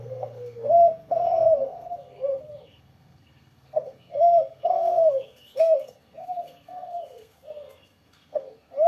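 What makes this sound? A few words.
dove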